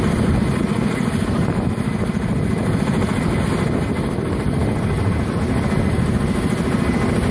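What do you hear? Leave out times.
Helicopter rotors and turbine engines running steadily as the helicopter hovers overhead lifting a steel lattice transmission tower on a long sling line.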